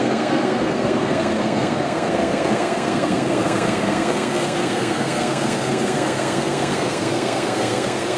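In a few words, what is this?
race car engines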